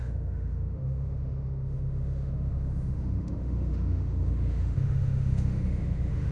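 Steady low rumble of a Mercedes-Benz car's engine and road noise, heard from inside the cabin, getting a little louder about four and a half seconds in.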